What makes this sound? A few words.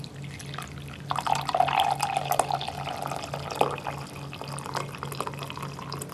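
pouring coffee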